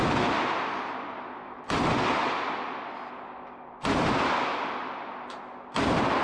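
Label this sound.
pistol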